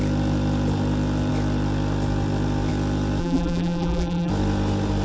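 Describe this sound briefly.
Krups Dolce Gusto capsule coffee machine's pump running with a steady hum, pumping vinegar through the machine to descale it.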